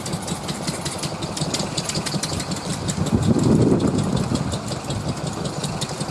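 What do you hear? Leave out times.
An engine running steadily at idle.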